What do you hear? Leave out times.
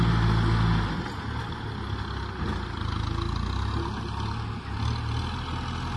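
Kubota M6040SU tractor's diesel engine running steadily under load as it pulls a disc plough through wet, muddy ground.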